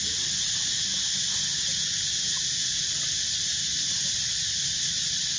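A steady, high-pitched chorus of forest insects, droning without a break.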